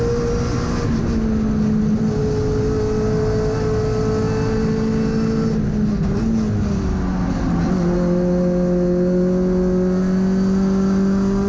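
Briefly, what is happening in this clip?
Toyota GT86 CS Cup race car's 2.0-litre flat-four engine heard from inside the cockpit, pulling hard with its pitch climbing steadily through the gears.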